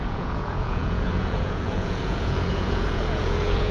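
Traffic on a rain-wet city street: a steady low engine rumble over the hiss of tyres on the wet road, with passers-by talking.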